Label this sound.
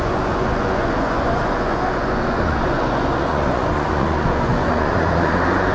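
vehicle engine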